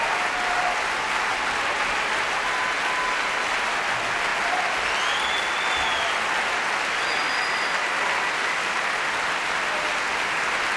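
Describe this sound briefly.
Large audience applauding steadily in a theatre.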